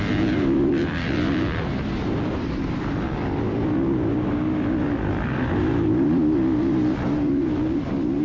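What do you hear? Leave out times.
Off-road motorcycle engines: the rider's own dirt bike revving up and down through the gears, with other dirt bikes running close around it in a crowded race start, heard from a helmet-mounted camera.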